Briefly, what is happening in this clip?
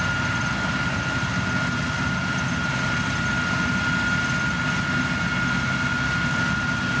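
Diesel engines of heavy road rollers running steadily as they compact a gravel roadbed.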